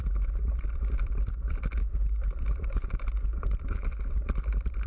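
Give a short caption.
Mountain bike rolling over a loose, rocky gravel track, picked up by a camera mounted on the bike: a loud, steady rumble and rattle of tyres on stones and frame vibration, with constant small ticks.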